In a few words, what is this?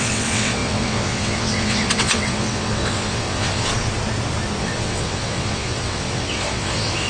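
fishing rod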